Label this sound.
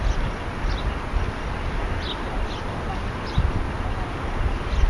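wind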